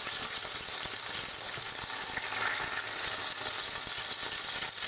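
Beef burger patty topped with cheese frying in hot fat in a pan: a steady sizzling hiss.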